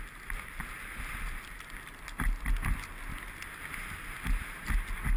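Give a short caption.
Skis hissing and scraping over packed snow during a downhill run, with wind buffeting the GoPro's microphone in dense low thumps and crackles.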